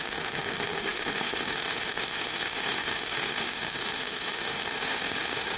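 Stick (manual arc) welding arc from a 2.5 mm electrode at about 100 amps, burning continuously as a bead is run around a steel nut on steel plate: an even, unbroken crackling sizzle.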